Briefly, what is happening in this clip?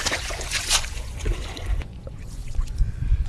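Water splashing and sloshing as a cast net is hauled through shallow water.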